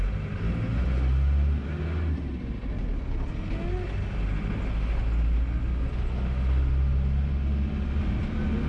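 Steady low engine drone and road noise from a Land Rover 110, heard from inside the vibrating cabin while driving.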